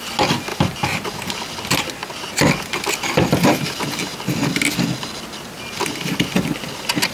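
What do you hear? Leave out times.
Plastic parts of a Transformers Generations Jetfire action figure clicking and rattling as they are twisted and folded by hand. The clicks are scattered.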